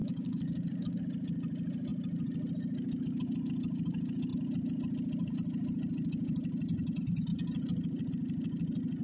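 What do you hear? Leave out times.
Land Rover Series I engine running steadily on a workshop test stand, its carburettor fed by hand with fuel poured from a bottle.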